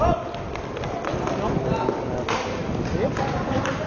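Players' voices calling out across an outdoor inline hockey rink, with a few sharp clicks and knocks of sticks, ball or puck and skates on the plastic court tiles.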